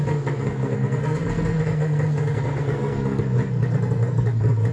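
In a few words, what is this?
snowmobile engine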